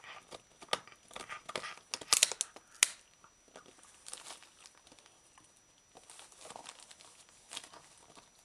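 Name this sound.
wrapping paper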